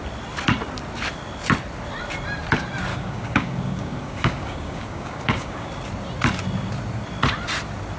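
Basketball dribbled on asphalt: about ten sharp bounces at a steady pace, roughly one a second.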